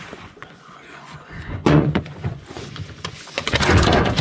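Knocks and thumps on a boat's diamond-plate metal deck as a freshly landed walleye and the landing net are handled: one sharp knock about two seconds in, then a run of knocks and thumps from about three and a half seconds on.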